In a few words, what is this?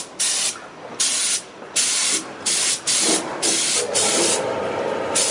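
spray gun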